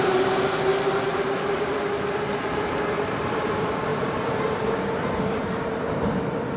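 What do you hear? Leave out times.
81-717/714.5A metro train running, its traction drive whining with a pitch that rises slowly as the train gathers speed, over the rumble of the wheels. The sound slowly fades as the train moves away.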